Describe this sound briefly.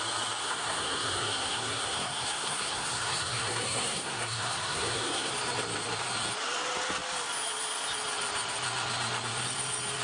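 Angle grinder running against the steel of an old axe head, grinding off rust and throwing sparks. A steady high whine whose pitch sags and recovers as the disc is pressed into the metal and eased off, with a few brief breaks.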